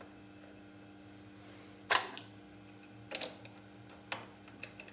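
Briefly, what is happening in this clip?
Short clicks and scrapes of a plastic bobbin being set into a sewing machine's drop-in bobbin case and its thread drawn through the guide slot under the needle plate, about six in all.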